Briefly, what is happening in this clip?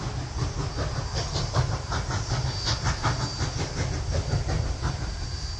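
Distant exhaust chuffs of the Pennsylvania Railroad B4a-class 0-6-0 steam switcher No. 643 working as it approaches.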